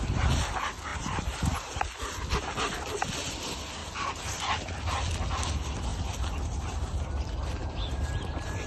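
Several dogs running and playing on grass: scattered dog noises and quick scuffing footfalls over a steady low rumble, with one sharp click about two seconds in.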